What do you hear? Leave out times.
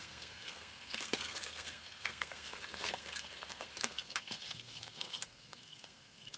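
Large fresh leaves being handled and folded by hand: crisp rustling and crinkling with many small sharp clicks.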